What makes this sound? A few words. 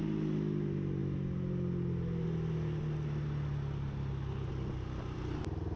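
quad engine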